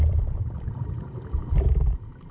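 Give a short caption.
Low underwater rumble of water moving around a swimming spearfisher's camera.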